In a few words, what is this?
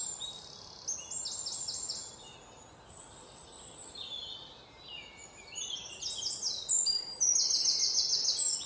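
bird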